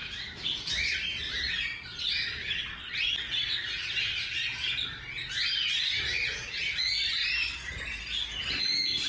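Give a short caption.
Cockatiel chick giving rapid, scratchy calls over and over.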